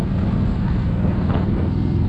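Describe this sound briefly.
Wind buffeting the microphone of a camera on a moving motorcycle, over the motorcycle's engine running at cruising speed.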